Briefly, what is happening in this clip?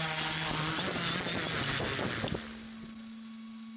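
XAircraft X650 V4 quadcopter's electric motors and propellers buzzing steadily, heard from the GoPro mounted on the craft.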